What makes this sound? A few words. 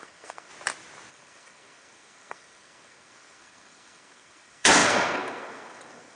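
rifle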